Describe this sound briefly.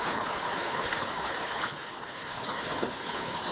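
Concrete pump truck's diesel engine running steadily while it stands by loaded with concrete, with a few short clicks over it.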